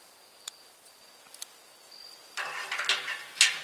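A metal knife blade scraping debris from the open valve port on top of a propane tank: a couple of light clicks, then a rough scrape lasting about a second, with a sharp peak near the end. A steady high insect tone runs underneath.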